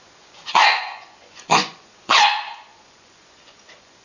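Small dog barking three times in quick succession, sharp and loud, at a pin badge held out to her that she is afraid of.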